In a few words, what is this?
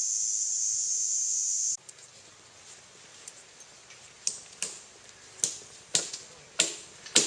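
hammer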